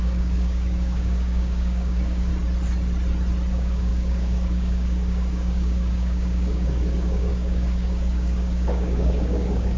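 Steady low hum of room tone with a few faint constant tones above it, unchanging throughout; a faint low murmur rises briefly near the end.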